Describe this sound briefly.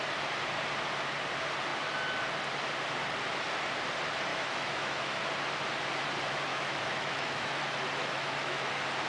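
Steady din of heavy machinery at an industrial construction site, with a low hum underneath.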